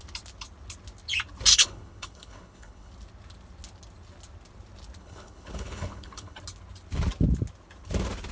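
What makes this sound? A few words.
budgerigar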